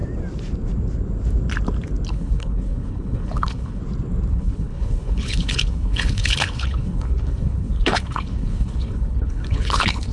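A hand sloshing and squelching in the muddy water of a riverbank eel hole, scooping out mud, with several short wet splashes in the middle and near the end over a steady low rumble.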